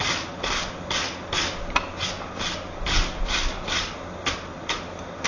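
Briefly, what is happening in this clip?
Fly press and its tooling striking hot steel bar stock.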